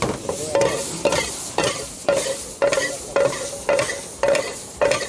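Metal spatula striking and scraping a steel frying pan about twice a second, each stroke leaving a short ring from the pan, over the steady sizzle of onions, chillies and tomatoes frying in butter.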